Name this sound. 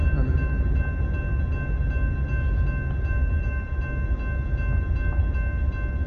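crossing bell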